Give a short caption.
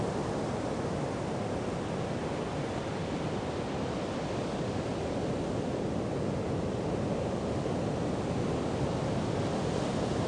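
Sea surf breaking and washing up a sandy beach.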